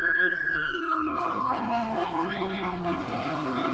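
An emergency vehicle's wailing siren on the road. Its tone holds high, falls steadily in pitch over about two seconds, then starts to climb again near the end, and a second, steadier tone joins about one and a half seconds in.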